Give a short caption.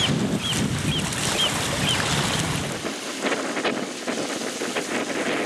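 Wind buffeting the microphone over the wash of small waves on the shore.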